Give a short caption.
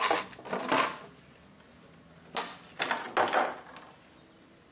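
Clear plastic blister packaging crackling and rustling as hands handle it and pull it apart, in several bursts with sharp clicks.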